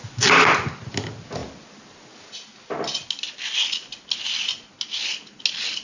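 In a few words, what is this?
vegetable peeler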